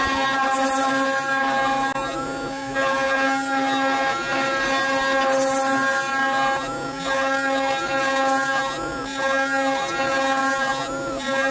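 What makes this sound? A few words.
CNC router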